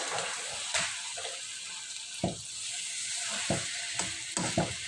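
Cooked white rice frying in oil and adobo drippings in a metal pan, sizzling steadily, while a metal spatula scrapes and knocks against the pan several times as the rice is turned.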